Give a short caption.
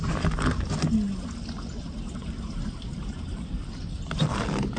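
A creek trickling under ice over a low rumble of wind on the microphone.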